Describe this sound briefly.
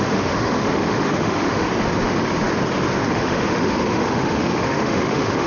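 Water rushing steadily over a low weir, a constant white-water noise.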